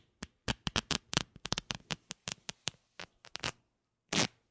Sound effects > Objects / House appliances
Ripping Fabric, Tearing by hand
Tearing fabric apart by hand.
tearing, ripping, clothing, fabric, destruction, foley